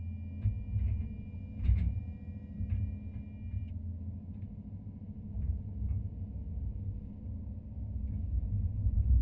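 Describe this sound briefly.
Daewoo Solar 130-V excavator's engine and hydraulics running under load, heard from inside the cab, the rumble rising and falling as the bucket digs and swings.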